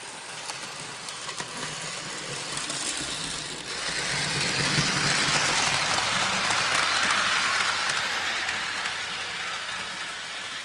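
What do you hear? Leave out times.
HO scale model train running on the layout's track.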